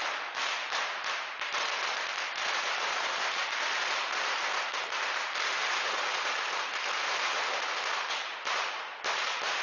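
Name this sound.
firecrackers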